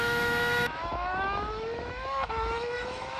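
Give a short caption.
Kawasaki Ninja H2's inline-four engine on a drag run: revving hard off the line and rising in pitch through the gears as it pulls away and fades.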